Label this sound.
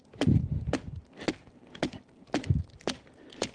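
batoning knife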